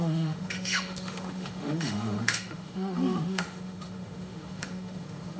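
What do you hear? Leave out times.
Two people eating: wet chewing and mouth sounds, forks clicking on plates, and a few short hummed "mm" sounds, over a steady low hum.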